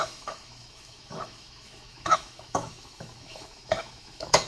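A utensil knocking and scraping against a frying pan as chicken, onions and peppers are stirred: a few scattered knocks, then a quick run of them near the end, over a faint steady sizzle.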